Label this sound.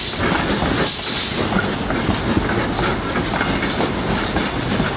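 steam locomotive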